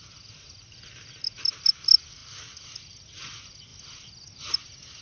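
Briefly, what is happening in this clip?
Field crickets chirping in a steady, rapid high pulse.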